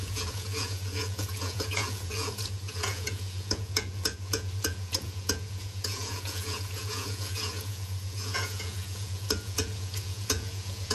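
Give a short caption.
Steel spoon stirring and scraping a thick masala frying in an aluminium pot, with many sharp clicks of the spoon against the pot. A steady low hum runs underneath.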